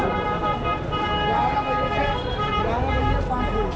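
Busy market-street ambience: many people talking at once over traffic noise, with a steady pitched tone running through it.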